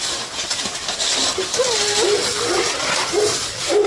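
Rustling from handling groceries, with one sharp knock about three seconds in as plastic egg cartons are picked up. Faint short wavering pitched sounds come and go underneath.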